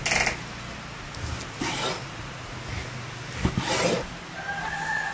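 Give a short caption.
A large knife slices through raw lamb fat on a wooden cutting board, giving several scraping, rubbing strokes of the blade against the fat and the wood.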